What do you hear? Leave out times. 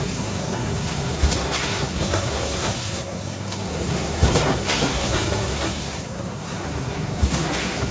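A multihead weigher and vertical packing machine running on rice: a steady low hum under a hiss of flowing grain, with a constant patter of clicks and clacks from the machinery.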